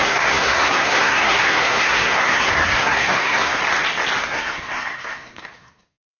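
Audience applauding at the end of a lecture, a dense steady clapping that tapers off about four and a half seconds in and then cuts off abruptly.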